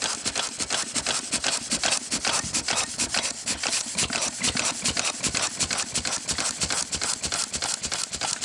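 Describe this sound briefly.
Lister Junior type A single-cylinder stationary engine running steadily with a fast, even mechanical clatter. It is an unrestored engine whose owner reports very low compression.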